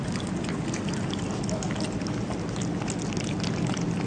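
Several cats eating wet cat food, chunks in gravy, from plastic tubs: irregular soft wet chewing and smacking clicks.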